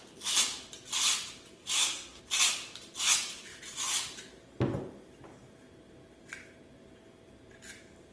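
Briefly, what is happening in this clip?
Cucumber being twisted through a handheld hourglass spiralizer.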